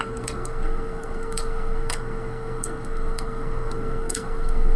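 Small metal clicks and taps from a pin-tumbler lock cylinder being handled as a shim is worked into it ahead of gutting, about ten sharp clicks at irregular intervals over a faint steady hum.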